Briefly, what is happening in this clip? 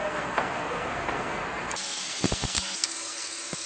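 Steady hissing background noise.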